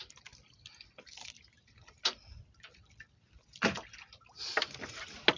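Seawater dripping and sloshing with scattered knocks and sharp clicks from a wet fishing net being hauled into a small boat, busier and louder from about three and a half seconds in.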